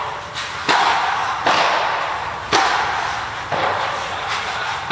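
Padel rally: the ball is struck back and forth by rackets and bounces off the court, a sharp hit about once a second, each echoing under the court's canopy roof.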